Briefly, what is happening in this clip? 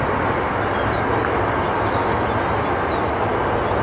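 Steady outdoor background noise with a few faint bird chirps.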